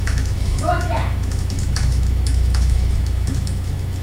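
Computer keyboard being typed on: a quick, irregular run of faint key clicks.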